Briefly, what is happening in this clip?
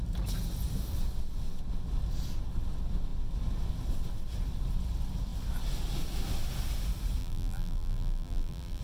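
Inside a car driving on a wet road: a steady low rumble of tyres and wind.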